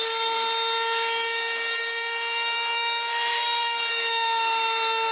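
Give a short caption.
Wood router spindle on a CNC machine running at high speed with a steady high whine while its bit mills wood.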